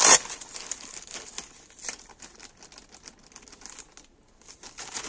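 Clear plastic packaging bag crinkling as a cricket elbow guard is handled in it: one loud rustle at the very start, then scattered light crackles that fade in the middle and pick up again near the end.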